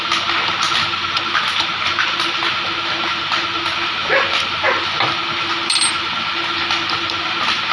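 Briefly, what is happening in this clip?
Torque wrench and socket clicking and clinking on cylinder head bolts as the head is torqued down in stages: scattered sharp metallic clicks.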